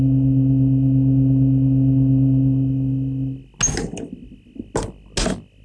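A steady low hum with overtones that cuts off about three and a half seconds in, followed by three sharp clicks, the first the loudest.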